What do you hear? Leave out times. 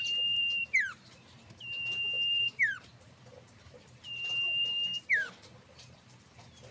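Common iora (cipoh) calling.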